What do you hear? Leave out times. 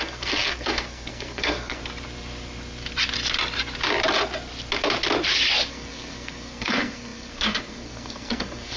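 Irregular clicks, rustles and light clattering of small objects being handled by hand, with short pauses between bursts.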